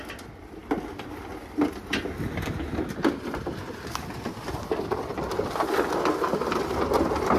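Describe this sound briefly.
A pickup being dragged out on tow straps by a Ford 5.0 Coyote V8 truck. The engine pulls under load while the three-wheeled truck crunches and scrapes over the ground with many small knocks.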